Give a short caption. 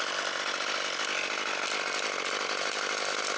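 A chainsaw running steadily.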